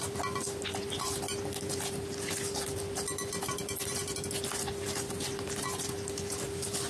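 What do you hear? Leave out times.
Slime full of beads and glitter being mixed in a glass dish: irregular clicks, clinks and scrapes.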